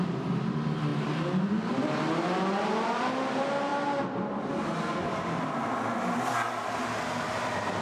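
Sports car engine revving hard in a road tunnel: the note dips, then climbs steeply for about two seconds as the car accelerates, before holding high and settling.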